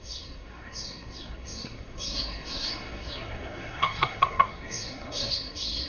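Small birds chirping, a string of short, high, falling chirps repeated over and over, with a quick run of four short lower notes about three and a half seconds in.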